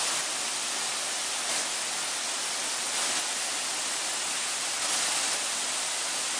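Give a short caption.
Waterfall pouring over rock into a pool: a steady rushing hiss of falling water, with slight rises and falls in loudness.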